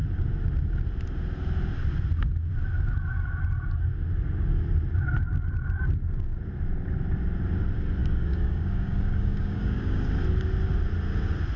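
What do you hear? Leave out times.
Heavy wind buffeting on a hood-mounted camera's waterproof housing over the 1996 Lincoln Mark VIII LSC's V8 running under hard driving, its revs rising and falling, with a few brief high squeals. The engine has two bad valve springs.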